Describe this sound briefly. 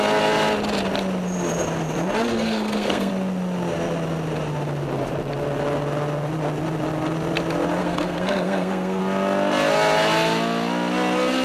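Honda K20 four-cylinder engine in a track-prepared Civic EG with an aftermarket header and cat-back exhaust, heard from inside the cabin at racing speed. The engine note falls away and climbs again several times through braking and gear changes.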